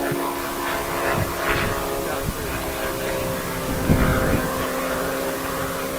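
A model aircraft engine running faintly and steadily at low throttle, its pitch holding nearly level throughout.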